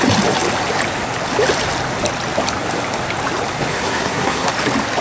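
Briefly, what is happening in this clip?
Water splashing and sloshing against the side of a small boat as a hooked sturgeon is held alongside, a steady wash of water noise with a few brief knocks.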